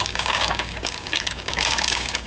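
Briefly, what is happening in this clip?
Aluminium foil wrapped around a burrito crinkling as it is gripped and lifted, a scatter of irregular sharp crackles.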